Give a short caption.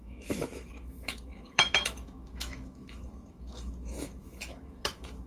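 Close-up eating sounds: a man chewing a mouthful of kimchi stew, with sharp clicks of a metal spoon against the dish.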